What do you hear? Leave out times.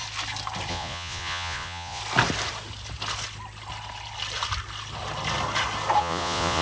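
Water trickling and splashing as an African elephant's trunk stirs and slaps at a small muddy pool.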